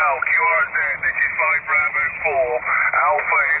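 A distant station's voice received on single-sideband through a small Yaesu transceiver's speaker: continuous speech that sounds thin and narrow, like a telephone line, with nothing low or high in it, over a light hiss.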